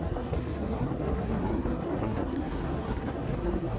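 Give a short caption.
Wind buffeting the microphone of a moving vehicle, over steady engine and road noise.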